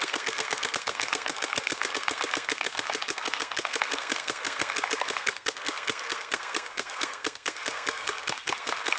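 Planet Eclipse Gmek mechanical paintball marker firing a fast, steady string of compressed-air shots, with brief breaks about five and a half and seven and a half seconds in.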